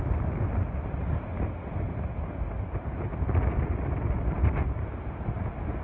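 Storm surf breaking and crashing against a stone sea wall: a continuous heavy rush of water, surging louder about three and four seconds in, with wind buffeting the microphone.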